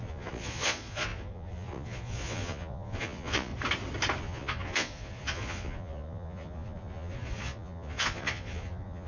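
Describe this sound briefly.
Irregular sharp metal clicks and light knocks as the sections of a titanium stovepipe are handled and fitted onto a small titanium wood stove.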